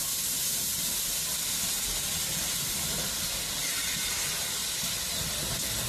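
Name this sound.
steam locomotive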